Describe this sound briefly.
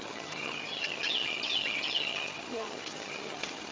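Hoofbeats of a chestnut Thoroughbred mare on grass.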